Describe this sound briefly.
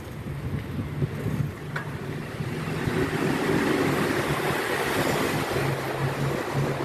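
Steady road traffic noise echoing in a road underpass, heard from a moving bicycle.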